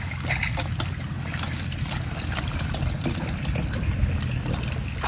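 Rustling and crunching of dry marsh reeds and brittle ice underfoot, scattered short clicks over a steady low rumble.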